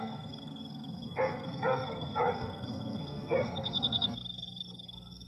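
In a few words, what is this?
dog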